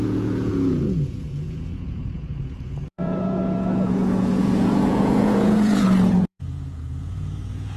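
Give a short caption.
Pickup truck engines revving hard across a run of short clips, pitch climbing and falling again several times.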